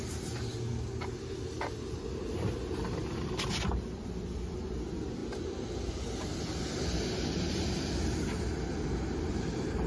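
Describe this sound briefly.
A vehicle running with a steady low rumble.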